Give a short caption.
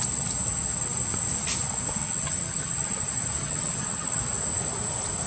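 Steady high-pitched drone of insects, with a low rumble underneath and a few faint clicks.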